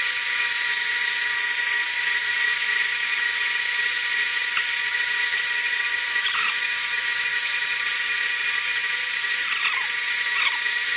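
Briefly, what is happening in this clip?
Metal lathe running with a steady high whine while a threading insert cuts threads on a half-inch rod, with a couple of brief scraping sounds.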